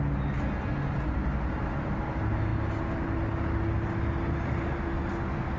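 City street traffic noise: a steady rumble of passing cars with a steady engine hum underneath.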